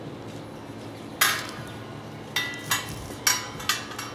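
Metal wire grating and steel frame tubes of an IKEA Breim wardrobe clinking and knocking together as they are handled and fitted. There are five sharp metallic knocks: the loudest comes about one and a half seconds in, and four lighter ones follow in a quick cluster near the end.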